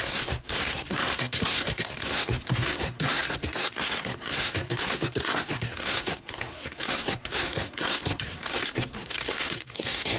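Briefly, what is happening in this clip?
Hands pressing, kneading and squishing slime, giving dense crackling, crinkling and popping.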